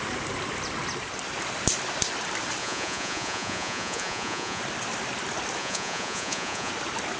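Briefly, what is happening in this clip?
Wood campfire crackling, with scattered sharp pops and snaps over a steady rushing hiss.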